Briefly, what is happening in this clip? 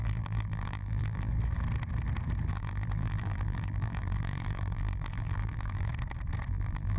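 ATV engine running under load as the quad rides a rough dirt trail, heard loud and close from on board: a steady low engine note with noise over it.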